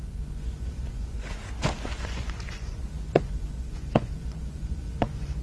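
A short burst of rustling and knocks about two seconds in, then three sharp footsteps on a hard floor about a second apart, over a steady low hum.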